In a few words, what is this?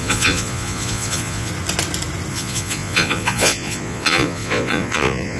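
kitchen utensils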